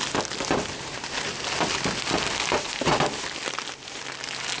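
Thin plastic shopping bag rustling and crinkling as a hand rummages through it, with irregular sharp crackles.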